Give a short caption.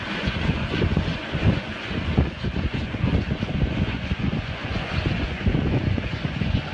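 US Coast Guard helicopter flying off, a loud steady engine and rotor noise with irregular low thumps throughout.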